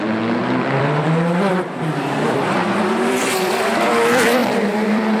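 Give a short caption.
Le Mans sports-prototype and GT race cars passing one after another, several engines overlapping. Their notes climb in pitch as they accelerate through the gears and drop on the downshifts. Each car going by close brings a brief loud rush of noise.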